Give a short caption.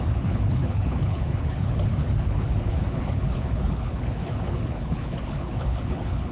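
Steady rain falling and running outside, heard through an open window.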